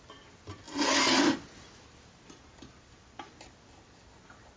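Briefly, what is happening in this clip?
A screwdriver tip prying at a stubborn snap ring in an aluminium motorcycle engine case: scattered small metal clicks and scrapes.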